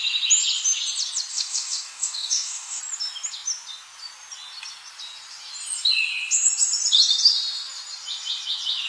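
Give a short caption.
Songbirds singing.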